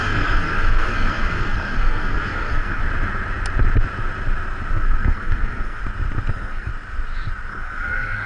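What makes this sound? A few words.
wind noise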